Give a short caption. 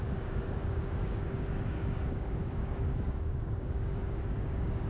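Steady road noise of a vehicle driving through city streets: a continuous low rumble with a constant mid-pitched hum over it.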